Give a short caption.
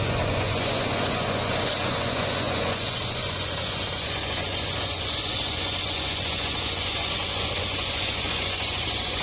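Homemade circular sawmill running, its engine droning steadily while the spinning blade rips lengthwise through a log.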